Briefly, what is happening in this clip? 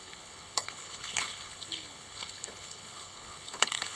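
Shredded cabbage, onion and carrot frying in a metal pan, with a faint sizzle and scattered crackles, and the scrape and clink of a utensil stirring the vegetables.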